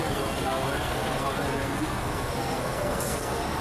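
Cotton candy machine running, its spinner head giving a steady whirring rumble as floss is wound onto a stick, with a thin high tone coming in about halfway.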